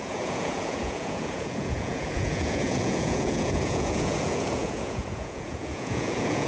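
Sea surf washing against a rocky shore, swelling and easing, with wind buffeting the microphone.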